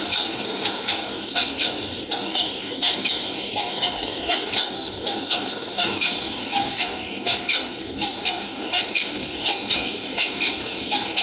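Tractor-driven thresher, powered by a 50 HP tractor, running steadily under load as straw is fed in, with a quick, uneven stream of sharp clacks, about three a second, over its steady noise.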